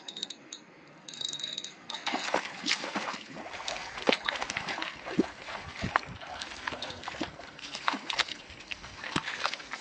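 A hooked American shad thrashing and splashing at the water's surface as it is played in close to the bank on a spinning rod. From about two seconds in there are many sharp, irregular splashes, and brief fine ticking comes at first.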